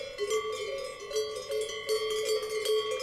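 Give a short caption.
Several cowbells of different pitches clanking in an uneven jangle, the bells of grazing cattle, each strike ringing on briefly.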